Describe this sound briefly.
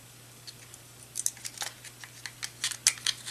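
Plastic parts of a magnetic contactor clicking and rattling as they are handled and fitted back together by hand.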